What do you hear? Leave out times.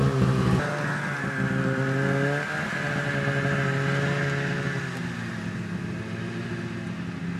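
Snowmobile engines.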